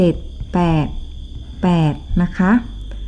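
A woman counting aloud in Thai, 'six, seven, eight', over a steady high-pitched whine that never stops.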